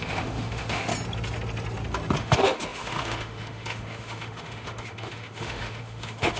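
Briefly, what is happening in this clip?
John Deere 6115M tractor's diesel engine running steadily.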